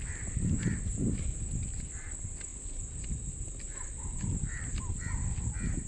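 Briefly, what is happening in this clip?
Birds calling.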